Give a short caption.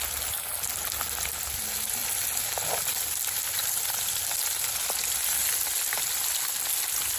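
Masala-coated fish pieces deep-frying in hot oil: a steady crackling sizzle with many small pops as the pieces are lowered in.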